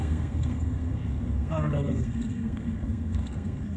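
Steady low rumble of a car's engine and tyres heard inside the cabin while driving, with a short burst of a voice about two seconds in.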